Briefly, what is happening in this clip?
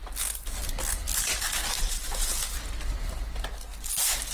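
Clear plastic shrink wrap being slit and peeled off a cardboard box: a series of short crinkling, tearing rips.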